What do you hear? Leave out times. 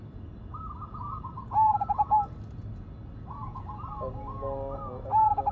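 Zebra dove (perkutut) singing.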